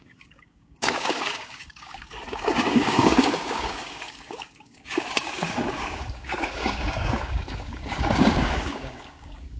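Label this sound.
water splashing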